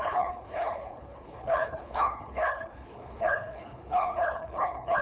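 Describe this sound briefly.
A dog barking repeatedly, in runs of quick short barks with brief pauses between them.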